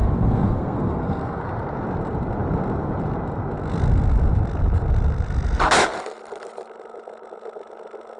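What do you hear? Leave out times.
FPV racing quadcopter's brushless motors running with heavy wind rush on the onboard microphone.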